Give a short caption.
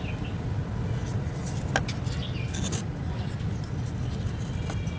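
Outdoor background: a steady low rumble with small birds chirping now and then, and a few light clicks as a metal tube and PVC pipe are handled and fitted together.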